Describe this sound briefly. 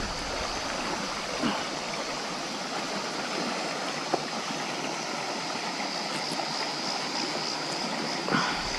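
Creek water running steadily over rocks, an even rushing sound, with a few faint clicks now and then.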